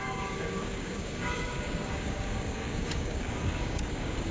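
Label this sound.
wind noise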